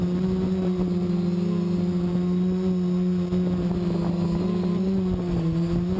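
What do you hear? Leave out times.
Quadcopter's electric motors and propellers buzzing steadily in flight, heard from a camera mounted on the craft itself.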